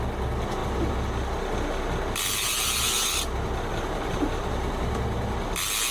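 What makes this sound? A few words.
fishing reel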